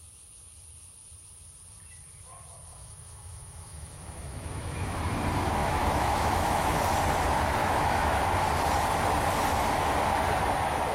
義民路二段380巷57弄, Xinpu Township - High speed railway
Near the tunnel, birds call, Cicadas sound, High speed railway, The train passes through, Zoom H2n MS+XY